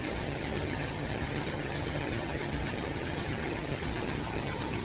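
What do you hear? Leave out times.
Recorded train sound: a train running with a continuous rumble.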